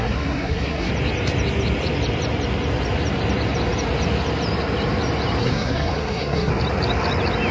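Steady outdoor background rumble by open water, with high, quick chirps of a small bird repeating several times a second above it.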